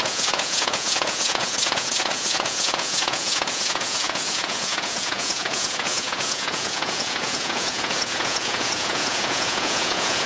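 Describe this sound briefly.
Carton folder-gluer with a nick-breaker section running at production speed, making a fast, regular clatter of repeated knocks as carrier blanks are fed through.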